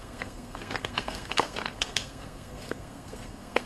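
Filled plastic pillow-pouch sachet crinkling as it is handled, a quick run of crackles in the first half and a few single crinkles later.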